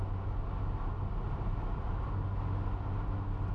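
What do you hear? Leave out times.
Steady road noise heard inside a moving car: a low, even rumble of engine and tyres, with a faint higher hum that comes and goes.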